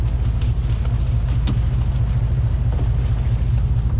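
Engines of a 61-foot custom Carolina sportfishing boat running steadily under way, a loud constant low rumble, with wind and rushing water over it.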